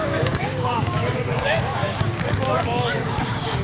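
Background chatter of several people's voices outdoors, with one sharp smack about three and a half seconds in, the sound of a hand striking a volleyball during play.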